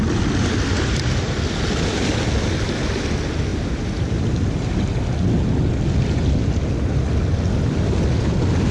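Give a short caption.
Small sea waves washing and splashing against the jetty rocks, with wind buffeting the microphone throughout; a few louder splashes come through.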